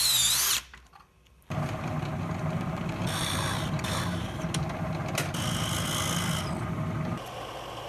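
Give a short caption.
Shop power tools in quick succession. First come two short bursts of a power tool spinning with a wavering high whine.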